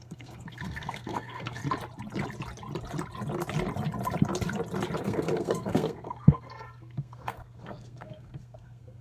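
Water poured from a plastic bottle splashing into a sink basin as the bottle is emptied; the pour stops about five and a half seconds in, followed by a single sharp knock.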